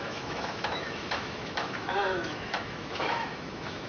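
About seven sharp clicks at irregular intervals, with a short vocal sound about two seconds in.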